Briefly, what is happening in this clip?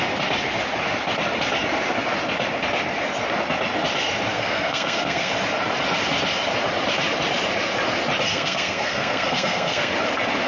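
Freight train of container flat wagons passing close by.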